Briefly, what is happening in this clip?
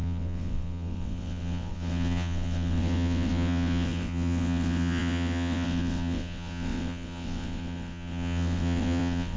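Dirt bike engine revving up and falling back over and over as the throttle is worked riding up steep, loose hillsides.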